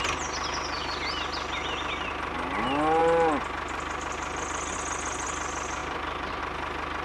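Tractor engine running steadily with a low chugging beat. A cow moos once, loudly, about two and a half seconds in.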